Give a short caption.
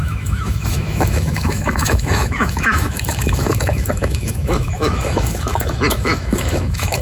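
Domestic ducks quacking.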